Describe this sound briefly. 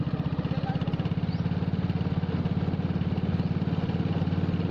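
Motorcycle engine running steadily while riding at an even speed, heard from the rider's seat.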